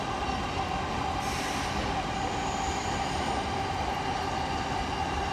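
Stationary JR 185 series electric train standing at a platform: a steady hum with a thin steady whine from its onboard equipment, and a short hiss about one and a half seconds in.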